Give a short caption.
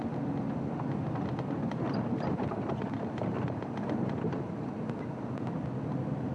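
Open safari vehicle driving on a dirt track: steady engine hum and tyre and body rattle over the rough road.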